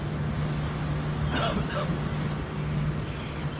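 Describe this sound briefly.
Steady low hum over faint background noise.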